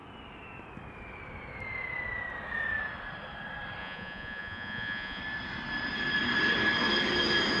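B-2 Spirit stealth bomber's jet engines on final approach to landing: a high whine that falls in pitch over the first few seconds and then holds steady, over jet noise that grows steadily louder.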